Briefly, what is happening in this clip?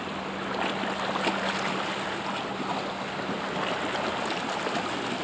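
Steady rushing of moving creek water.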